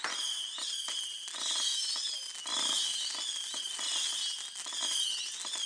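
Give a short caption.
A 300-shot saturn missile battery firing in rapid succession, starting a moment in. Many small rockets whistle at once, their pitches sliding, over a constant stream of sharp pops.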